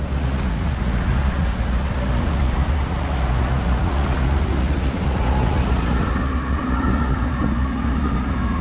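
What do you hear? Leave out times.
Wind rushing over the microphone of a camera riding on a moving bicycle, mixed with city traffic noise.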